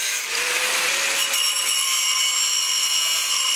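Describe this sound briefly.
Angle grinder with an abrasive cut-off disc cutting through aluminium plate.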